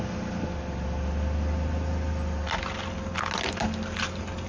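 Car tyre rolling slowly onto small plastic toy cars and crushing them: a sharp crack about two and a half seconds in, then a quick cluster of plastic cracks and snaps a second later. A low engine hum runs underneath.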